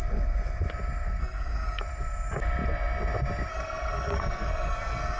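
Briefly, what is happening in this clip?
Muffled sound recorded by a camera under the sea: a steady low rumble with faint steady hum tones and scattered clicks and knocks.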